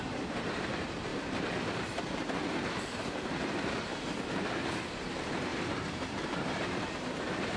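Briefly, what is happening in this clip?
Union Pacific diesel locomotives rumble past close by. A long freight train of boxcars and covered hoppers follows, its wheels clicking steadily over the rail joints in a continuous clickety-clack.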